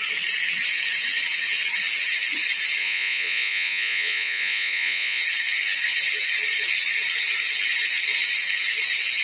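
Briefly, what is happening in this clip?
Whole chicken deep-frying in hot oil in a small pot: a steady sizzle of bubbling oil.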